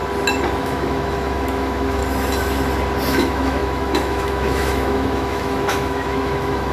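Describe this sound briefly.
A steady mechanical hum with several fixed tones runs throughout, with scattered light clicks and clinks of a spoon and bowl and soft eating sounds as someone eats at a table.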